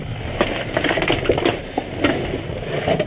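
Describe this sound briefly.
Rummaging through discarded goods in a dumpster: packaged items and packaging being handled and shifted, giving a string of irregular clicks and knocks over a light rustle.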